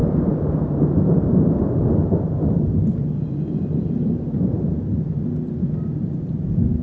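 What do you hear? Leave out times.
Thunder.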